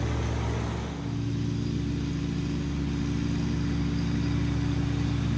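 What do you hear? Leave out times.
Kubota B2601 compact tractor's three-cylinder diesel engine running steadily under load while it drives a finish mower through long grass.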